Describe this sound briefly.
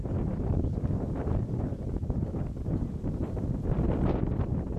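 Wind buffeting the camera microphone outdoors, an uneven low rumble with gusty rises and small knocks.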